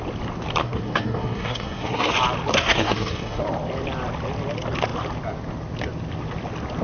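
Boat engine running steadily with wind buffeting the microphone and choppy water around the hull. Faint voices come in a couple of seconds in, and there are a few sharp knocks, the loudest near the end.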